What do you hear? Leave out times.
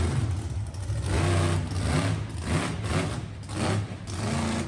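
Monster truck engines revving hard in repeated bursts, the pitch rising and falling with each throttle blip.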